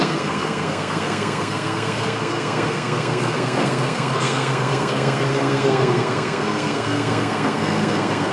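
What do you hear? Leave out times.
Engine idling at low speed.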